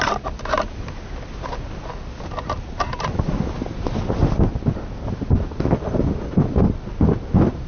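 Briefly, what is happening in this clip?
A canvas bell tent being pitched: heavy canvas rustling and being hauled.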